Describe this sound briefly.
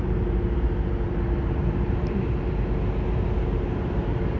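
Road traffic passing on a highway beside the recorder: a steady low rumble of vehicle engines and tyres.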